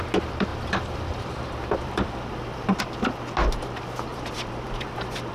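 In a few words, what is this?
plastic bucket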